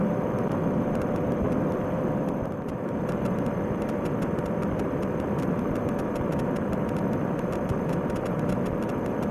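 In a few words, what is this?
paramotor engine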